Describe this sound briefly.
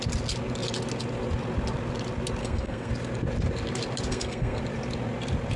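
Hard plastic parts of a transforming robot car toy clicking and rattling as they are twisted, pushed and snapped into place by hand, in many small irregular clicks.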